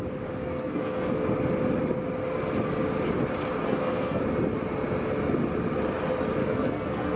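Vaporetto water bus under way, its engine running with a steady hum over a constant rushing noise.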